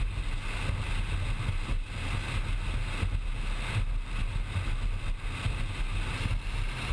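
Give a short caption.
Offshore performance powerboat running at speed: a steady low engine drone under a constant rush of wind and water noise on a deck-mounted microphone, with no change in throttle.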